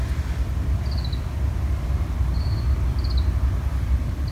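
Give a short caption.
Outdoor ambience.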